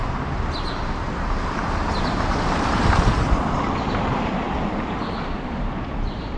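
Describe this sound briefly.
City street traffic noise.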